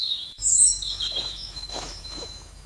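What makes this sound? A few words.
bird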